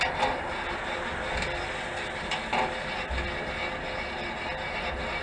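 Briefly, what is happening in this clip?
A rusty mamachari shopping bicycle being ridden, giving off metallic creaks and clicks over a steady rushing noise.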